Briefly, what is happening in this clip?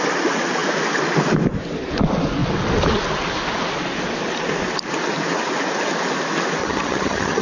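Steady rush of river water running over shallow rapids.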